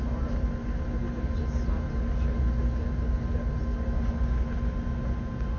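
Inside a moving Amtrak Acela passenger car: the steady low rumble of the train running at speed, with a constant hum over it.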